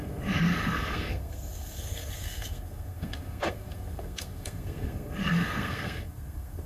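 A sharp click of a drip coffee maker's push-button being pressed, the loudest sound, just before three and a half seconds in, followed by two lighter clicks. Twice, about five seconds apart, a breathy rasping sound.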